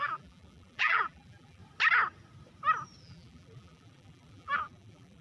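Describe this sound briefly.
Grey francolin calling.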